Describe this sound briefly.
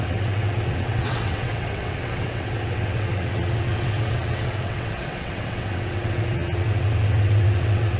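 Steady low machinery hum on a factory floor, with a fainter steady tone above it and a few faint clicks.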